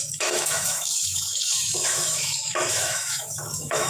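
A spatula stirring and scraping thick, wet chicken masala around a non-stick pan, with three sharp clatters against the pan.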